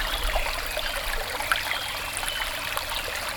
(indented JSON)
{
  "title": "乾溪, 成功里, Puli Township - Stream sound",
  "date": "2016-04-26 12:52:00",
  "description": "Stream sound\nBinaural recordings\nSony PCM D100+ Soundman OKM II",
  "latitude": "23.97",
  "longitude": "120.90",
  "altitude": "484",
  "timezone": "Asia/Taipei"
}